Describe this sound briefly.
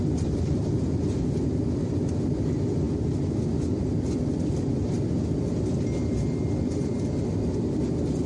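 Cabin noise of a SpiceJet Bombardier Q400 turboprop rolling along the runway after landing: a steady low rumble of engines and wheels, heard from inside the cabin.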